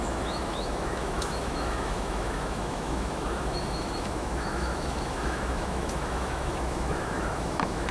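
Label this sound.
crow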